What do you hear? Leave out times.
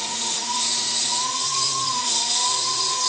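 Cordless drill running under load, drilling a hole through a brace.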